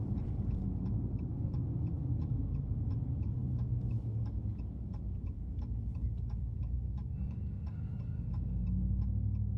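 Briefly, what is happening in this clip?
Cab noise of a moving 2020 Ram 1500 Rebel pickup.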